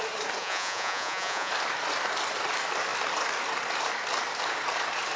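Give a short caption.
Applause from members of parliament: many people clapping steadily in a large chamber.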